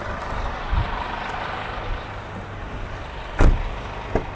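A single loud car-door thump about three and a half seconds in, followed by a lighter click, over a steady low background noise.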